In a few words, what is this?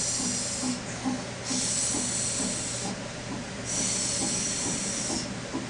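fetal heart monitor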